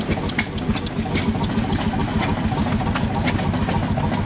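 Old hit-and-miss stationary gas engine running steadily on a fast, even firing beat, firing on every stroke under the steady load of a belt-driven blower. Sharp clicks sound over it.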